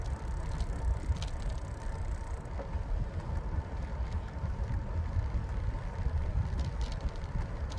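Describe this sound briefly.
Bicycle riding along an asphalt path, heard from a handlebar-mounted camera: a steady low rumble of tyres and wind, with scattered short rattles and clicks from the bike over the cracked pavement and a faint steady whine underneath.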